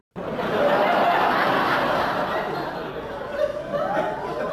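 Audience laughter from a laugh track: many people laughing together, swelling about a second in and then slowly fading.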